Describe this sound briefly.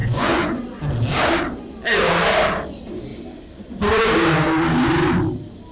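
Speech only: a man speaking Burmese into a handheld microphone, in phrases broken by brief pauses.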